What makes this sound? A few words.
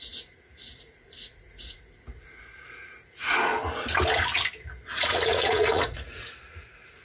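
straight razor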